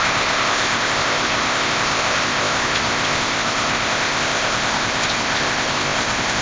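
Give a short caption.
Steady rain falling on garden trees and leaves: an even, unbroken hiss.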